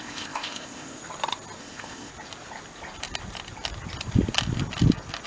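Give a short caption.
A Shiba Inu crunching dry kibble from a plastic bowl: a run of small sharp crunches and clicks.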